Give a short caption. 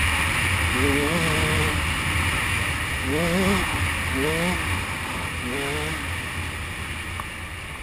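A 125 cc two-stroke enduro motorcycle engine riding a trail: it revs up and eases off again and again in short bursts.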